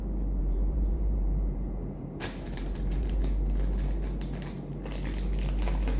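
Packaging crinkling and rustling as items are handled, a dense crackle that starts about two seconds in, over a low steady rumble.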